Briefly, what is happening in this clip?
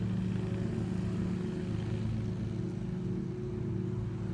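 Engine running steadily with an even, unchanging hum.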